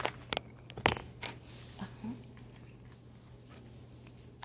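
Close handling noise: a few scattered sharp clicks and taps as small objects are handled, the loudest about a second in, over a steady low hum.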